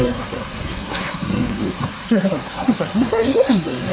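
A person's voice making a run of swooping vocal sounds, sliding sharply up and down in pitch, rather than speaking words. It starts about two seconds in and runs for under two seconds.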